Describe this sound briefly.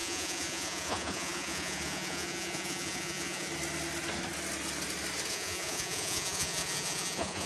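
Schwing SP500 trailer concrete pump running under a pressure test: its engine and hydraulic pump run steadily.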